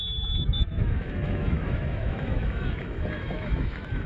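Referee's whistle: one long blast followed by a short pip, which marks full time. Spectators' voices and chatter follow.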